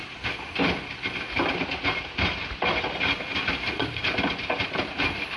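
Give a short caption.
Hotpoint NSWR843C front-loading washing machine tumbling a load mid-wash: wet laundry sloshing and dropping in the turning drum.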